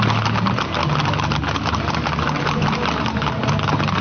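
Horses' hooves clattering in a rapid, continuous patter, over a low steady drone.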